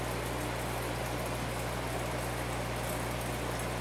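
Aquarium air pump running with a steady low hum, with an even hiss of air bubbling through the tank's air-driven filters and protein skimmer.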